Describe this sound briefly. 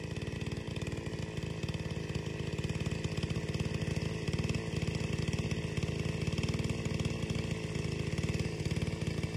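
Ported Dolmar 116si two-stroke chainsaw with a 25-inch bar.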